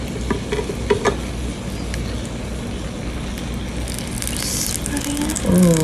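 Crackling sizzle of a beef patty cooking in a mini waffle maker, mixed with soft dabbing of a silicone pastry brush spreading melted butter over a bun. The crackle turns dense in the second half, and a brief voiced hum comes near the end.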